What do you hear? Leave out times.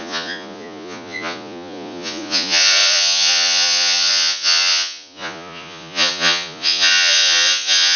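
A few light clicks from a bar clamp being squeezed tight.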